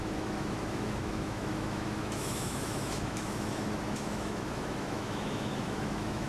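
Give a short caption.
Steady low workshop hum.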